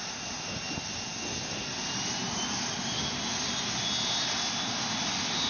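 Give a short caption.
McDonnell Douglas MD-82's two tail-mounted Pratt & Whitney JT8D turbofans spooling up to takeoff thrust.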